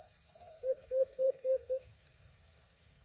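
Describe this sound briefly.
Steady high-pitched shrilling of insects.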